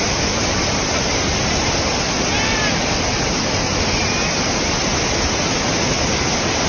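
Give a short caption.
Muddy floodwater of a flash flood rushing through a wadi, a loud, steady, unbroken rush of water noise.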